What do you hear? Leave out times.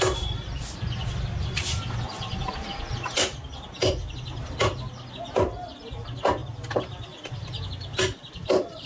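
Butcher's cleaver chopping goat meat on a wooden log chopping block.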